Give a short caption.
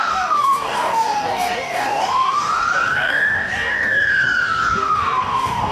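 Emergency vehicle siren on a slow wail.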